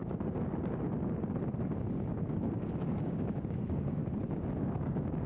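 Strong gusty wind buffeting the phone's microphone, a loud, steady, rumbling roar as a squall blows in over the sea.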